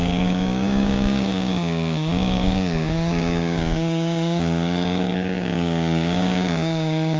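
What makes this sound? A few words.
chainsaw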